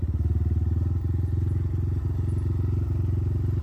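GPX FSE 250E dirt bike's single-cylinder four-stroke engine running steadily, without revving.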